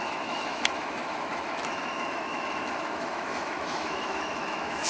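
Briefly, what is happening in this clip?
GM diesel-electric locomotive standing at the platform with its engine running steadily, broken by a few short air hisses, intermittent high-pitched tones and a few sharp metallic clicks.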